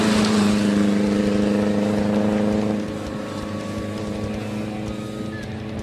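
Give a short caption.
Engine of a tube-frame rally buggy running hard as it passes close by.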